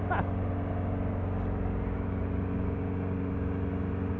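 Engine of a House Cat robotic crawler dozer running steadily as it moves a modular home section up a gravel driveway.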